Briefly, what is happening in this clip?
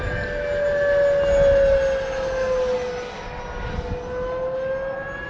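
Freewing Stinger 90's 12-blade 90mm electric ducted fan whining in flight, one high steady note that drifts gently up and down in pitch as the jet moves about the sky.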